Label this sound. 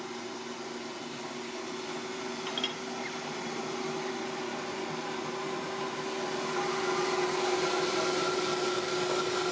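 ball mill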